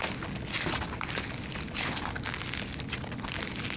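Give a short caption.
Crunchy butter slushy slime with clay pieces and beads being stretched, folded and pressed by hand, giving soft crunches with many sharp pops and crackles.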